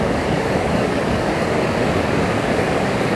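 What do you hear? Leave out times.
Shallow rocky river rushing over stones.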